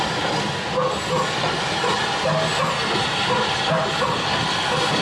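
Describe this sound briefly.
Steam locomotive hauling coaches over a level crossing: a steady hiss of steam.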